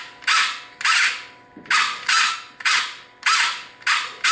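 Nerf Rapidstrike's pusher motor cycling the pusher arm once per press, about two short whirring cycles a second, each starting sharply and dying away. The three-microswitch wiring is being tested to see whether the pusher returns cleanly at the end of each cycle.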